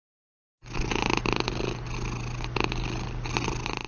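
A domestic cat purring close to the microphone, a steady low purr that starts about a second in.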